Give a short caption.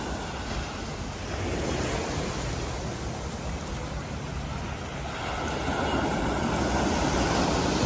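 Small sea waves breaking and washing up onto a rocky, sandy shore.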